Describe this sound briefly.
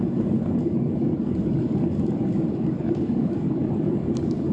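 Steady jet-airliner cabin noise heard from a window seat: the even drone of the engines and rushing air while the plane climbs toward cruising altitude.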